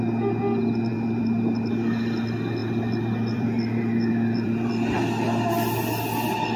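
Electric train at a station platform: a steady electrical hum, then from about five seconds in a growing rush with a faint rising motor whine as the train starts to accelerate.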